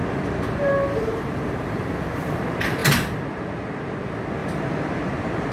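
Inside an R142A subway car: the steady rumble of the car, a two-note falling door chime about half a second in, then the sliding doors banging shut about halfway through, with a couple of small clicks after.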